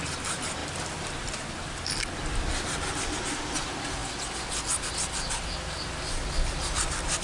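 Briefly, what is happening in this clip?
Knife slicing raw shark fillet on a wooden chopping block, with scattered light knocks and scrapes of the blade against the wood.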